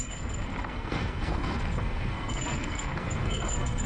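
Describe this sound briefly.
Cannondale Scalpel carbon full-suspension mountain bike riding fast down a rough dirt trail. Wind rushes over the mic.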